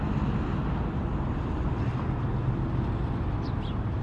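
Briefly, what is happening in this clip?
Steady rumble of road traffic, with slow swells in loudness.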